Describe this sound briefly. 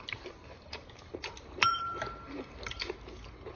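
A man chewing a mouthful of fish noodle soup, with a metal spoon and chopsticks clicking against a ceramic bowl.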